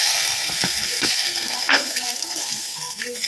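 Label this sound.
frying pan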